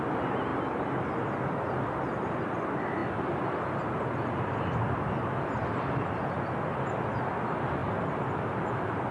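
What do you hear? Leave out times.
Lockheed C-130H-30 Hercules's four Allison T56 turboprop engines and propellers running with a steady, even noise as the aircraft moves along the runway.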